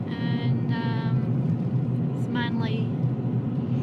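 Steady road and engine noise of a moving car, heard from inside the cabin. A person's voice makes short drawn-out sounds twice in the first second and a half and once about three seconds in.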